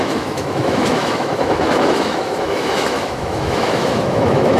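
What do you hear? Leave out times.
MBTA commuter rail express train passing at speed.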